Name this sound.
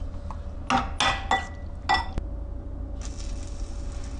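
frying food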